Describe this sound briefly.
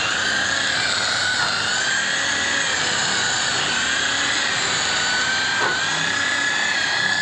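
Handheld electric rotary polisher running steadily while buffing rubbing compound on a car's paint, its motor whine dipping in pitch and recovering several times as the pad is pressed on and eased off.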